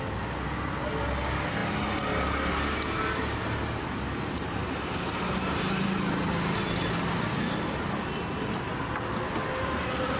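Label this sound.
traffic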